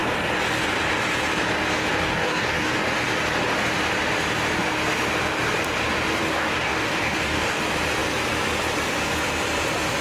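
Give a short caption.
Inflatable life raft filling from its gas cylinder: a steady, even hiss of gas rushing into the buoyancy tubes that slowly grows fainter as the raft nears full inflation.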